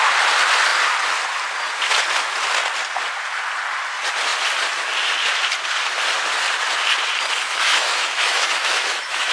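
Freight train of box wagons behind a Class 66 diesel locomotive moving slowly over pointwork: a steady rushing noise with irregular clicks and knocks from the wheels.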